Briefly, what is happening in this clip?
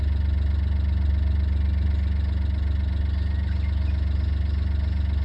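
Steady low hum of an idling engine, unchanging in pitch and level.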